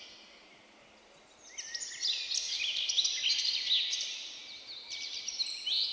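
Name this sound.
bird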